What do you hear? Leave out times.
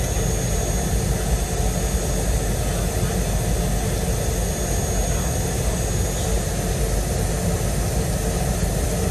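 Steady cabin noise inside an Airbus A321 in flight: a low, even rumble of the jet engines and airflow with faint steady tones above it.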